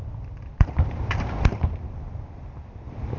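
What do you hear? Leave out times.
Aerial firework shells bursting in a display.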